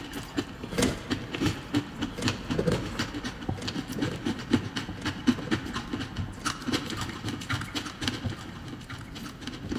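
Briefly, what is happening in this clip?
Close-up crunching and chewing of mouthfuls of crushed coloured ice: a dense, continuous crackle of ice breaking between the teeth.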